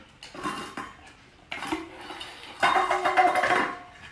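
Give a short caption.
Stainless steel dog bowls clattering and scraping on a tile floor as a golden retriever pushes and gathers them up. There are about four separate knocks and rattles.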